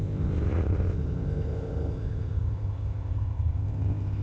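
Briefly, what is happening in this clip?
Norton Commando parallel-twin motorcycle engine accelerating through the gears.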